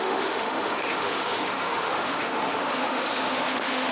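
Stationary Roslagsbanan electric commuter train standing at the platform with its doors open: a steady electrical buzz from its onboard equipment. The buzz drops to a lower tone near the end, with a few faint clicks.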